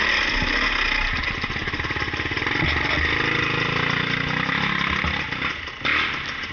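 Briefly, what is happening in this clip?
Dirt bike engine running as the bike rides a rough trail, its revs rising and falling, with knocks and clatter from the bumps.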